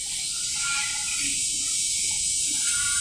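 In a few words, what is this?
background noise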